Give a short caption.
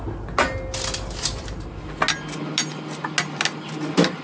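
Metal baking tray sliding out of an oven and set down on the gas hob's iron grates with a few knocks.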